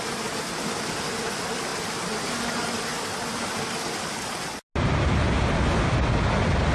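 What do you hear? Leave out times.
Steady rush of a waterfall cascading over rocks, with a faint steady insect buzz and a few short high chirps.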